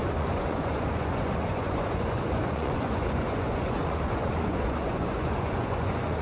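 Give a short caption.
Steady rushing of flowing water, like a stream running over rocks.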